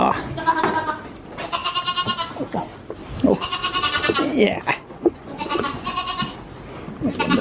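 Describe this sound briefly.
Goats bleating repeatedly in a barn.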